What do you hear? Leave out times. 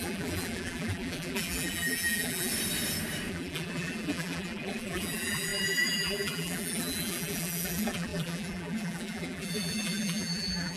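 Intermodal freight train cars rolling past close by: a steady low rumble of wheels on rail, with high-pitched wheel squeals coming and going throughout.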